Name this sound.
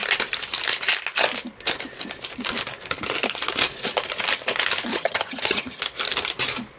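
card wrapper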